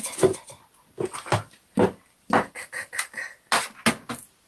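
Irregular sharp clicks and knocks, about a dozen, with a few duller thumps: equipment being handled close to the microphone while a lamp that has switched off is dealt with. The loudest knock comes about two seconds in.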